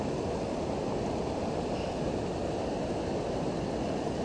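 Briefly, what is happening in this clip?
Steady rushing of fast-flowing river water close to the microphone.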